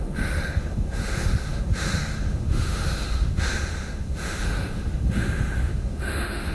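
Footsteps crunching on a dirt hiking trail at a steady walking pace, just under two steps a second, over a steady low rumble.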